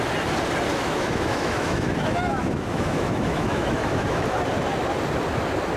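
Steady rushing noise of flash-flood water, mixed with wind buffeting the microphone. Faint voices of onlookers are heard under it.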